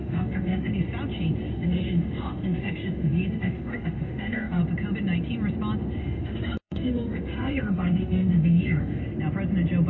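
Indistinct speech from a car radio over the steady road and engine noise of a car moving at freeway speed, heard inside the cabin. The sound cuts out completely for an instant about seven seconds in.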